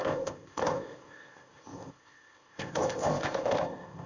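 Plastic paper trimmer being set down on a craft table and cardstock handled: a sharp knock just under a second in, a quiet pause, then a run of quick clicks and knocks near the end.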